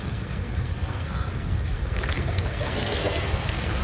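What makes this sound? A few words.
wind and water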